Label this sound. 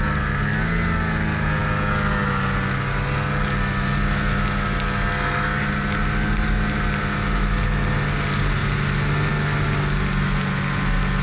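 snowmobile engine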